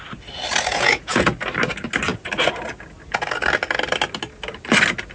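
Scissors snipping through cardstock in short, faint, irregular cuts, with light rustling of the paper sheet.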